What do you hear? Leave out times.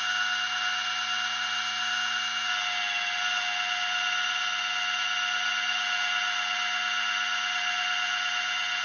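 Rollback tow truck's winch pulling a minivan up the flatbed, a steady mechanical whine.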